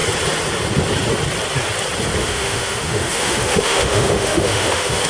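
Small surf breaking and washing up a sandy beach, with steady wind rumbling on the microphone.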